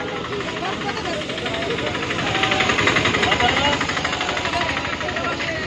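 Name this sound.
vehicle horn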